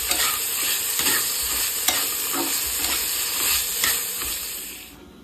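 Chickpeas and sliced onion sizzling in a hot pan while a metal spatula stirs them, with repeated scrapes and clinks against the pan. The sizzle cuts off suddenly near the end.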